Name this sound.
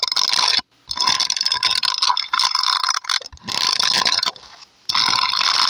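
fingernails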